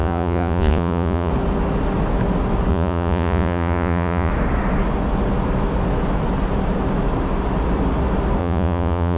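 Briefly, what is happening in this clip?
Ship's running machinery heard inside the funnel casing: a loud, steady drone with a low rumble and several steady hums underneath, unchanging throughout.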